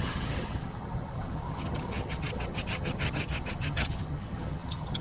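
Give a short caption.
Insects singing in a steady high drone. Over it come close rustling and handling noises as a freshly killed squirrel is skinned and pulled apart by hand.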